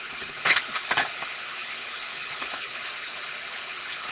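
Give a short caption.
A steady mechanical hum with a faint high whine throughout, under scattered sharp knocks and clanks of hand work on a bathtub surround and shower fittings being taken apart.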